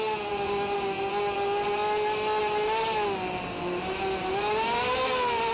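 Tricopter's brushless motors and propellers whining in flight, a steady pitched drone that drops in pitch about three seconds in and climbs back about a second later as the throttle changes.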